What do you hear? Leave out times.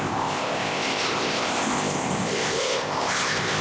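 Several dirt-track limited modified race cars running laps together, loud and continuous, their engines rising in pitch as they accelerate and falling as they back off, the notes of different cars overlapping.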